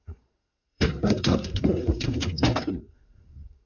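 Tent gear being handled: a short knock, then about two seconds of dense clattering and rustling, with many sharp knocks, that dies away to a few faint sounds.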